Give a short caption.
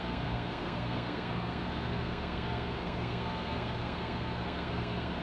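A compressor running steadily: a constant motor hum with a low drone that pulses slowly and evenly, over a steady hiss.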